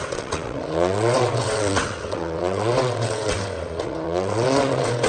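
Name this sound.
car exhaust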